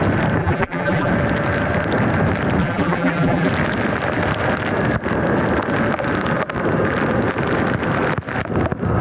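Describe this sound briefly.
Loud, steady wind and rain rushing over the microphone of a Sur-Ron electric dirt bike riding at speed through pouring rain, with tyre hiss on the wet road. A faint whine drifts slightly up and down in pitch underneath.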